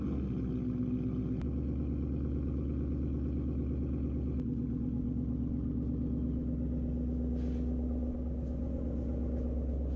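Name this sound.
car engine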